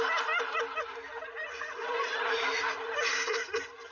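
Studio audience laughing at a sitcom punchline. The laughter is loud at first, dies down over the first second, and thins into scattered chuckles and short bursts.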